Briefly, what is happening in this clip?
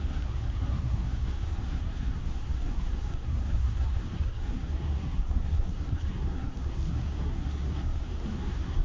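Volvo MCV Evora single-decker bus heard from inside the passenger cabin while driving: a steady, loud low rumble of engine and road noise.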